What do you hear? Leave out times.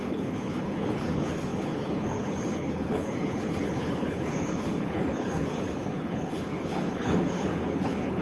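Metro train running through a tunnel, heard from inside the passenger car: a steady rumble of wheels and running gear, with brief faint high wheel squeals now and then.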